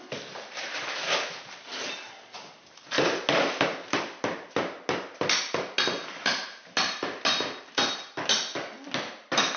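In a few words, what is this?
hammer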